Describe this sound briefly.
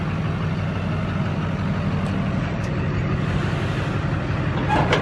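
Duramax V8 turbodiesel pickup engine running steadily at low revs under load as it tows a loaded trailer over dirt.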